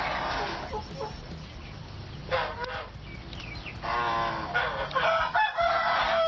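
Farmyard fowl calling: loud squawks and cackles from about two seconds in, ending in one long drawn-out call near the end.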